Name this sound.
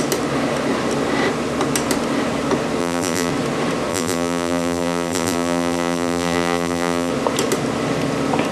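computer mouse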